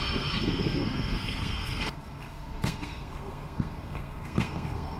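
Sharp thuds of a football being struck: two clear ones about a second and three-quarters apart, with a fainter one between. Then a loud, drawn-out shout near the end. A steady hiss stops abruptly about one and a half seconds in.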